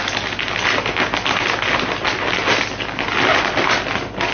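Shipping packaging rustling and crinkling as a mailed package is opened by hand, a dense run of quick crackles.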